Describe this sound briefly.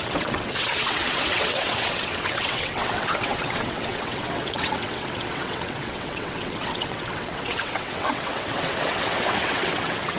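Knife scraping scales off a small fish in short scratchy strokes.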